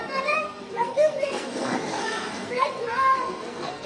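Children shouting and calling out to each other while playing, in short high-pitched bursts of voice.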